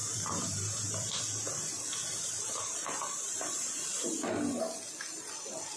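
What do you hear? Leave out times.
Wooden spoon knocking and scraping ground paste out of a mixer-grinder jar into a pan of gravy.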